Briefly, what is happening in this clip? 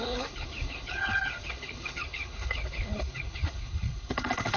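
Chickens clucking and calling in short bent notes, with three brief bursts of rapid clicking rattle.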